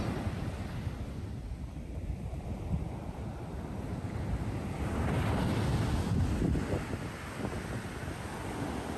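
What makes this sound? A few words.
ocean waves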